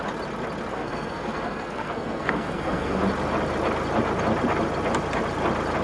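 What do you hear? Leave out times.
Heavy vehicle engine running steadily.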